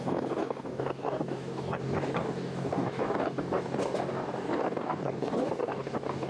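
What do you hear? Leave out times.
Wind buffeting the microphone on the open-air observation deck of the moving Twilight Express Mizukaze, over the train's steady low hum and running noise.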